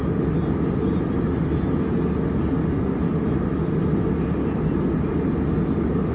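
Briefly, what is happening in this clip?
Airliner cabin noise in flight: a steady, even low rush of engines and airflow that holds unchanged.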